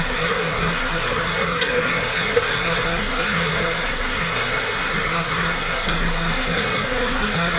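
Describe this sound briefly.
ATR 72-600's Pratt & Whitney PW127 turboprop engine running at ground idle, heard inside the cockpit as a steady hum and rushing noise.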